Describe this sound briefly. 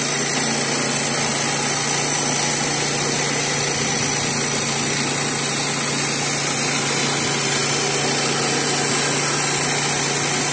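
Woodland Mills HM122 portable bandsaw mill's 7 hp engine running steadily under load while its band blade cuts a board from a sycamore slab.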